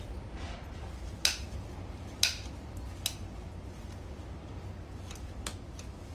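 Farrier's trimming tools cutting horn on an overgrown horse hoof: two sharp snips about one and two seconds in, a smaller one just after, then a few fainter clicks, over a low steady hum.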